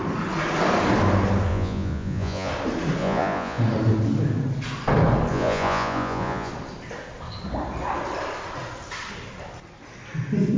Using a boat in a flooded underground mine. A friend is going naked in a 11°C water, level is 1,50 meter high, he's searching a boat docked 200 meters more far.
Ottange, France